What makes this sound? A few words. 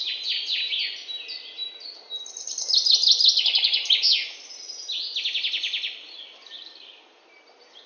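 bird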